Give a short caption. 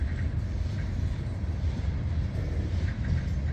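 Freight train's covered hopper cars rolling past, a steady low rumble of steel wheels on the rails.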